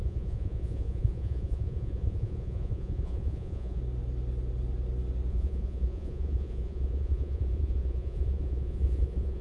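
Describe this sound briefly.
Passenger saloon of a CAF Civity Class 196 diesel multiple unit under way.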